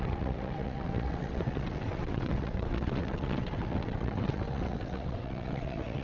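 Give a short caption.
Go-kart motor running hard on a lap, heard from the driver's seat.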